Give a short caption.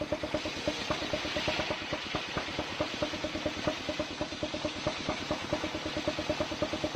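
Engine-driven circular sawmill running steadily, its blade cutting lengthwise through a mahogany log with a continuous hiss over the engine's rapid chugging.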